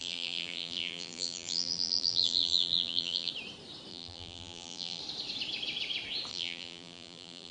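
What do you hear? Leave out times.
Small songbirds singing.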